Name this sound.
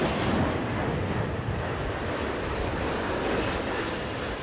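jet airliner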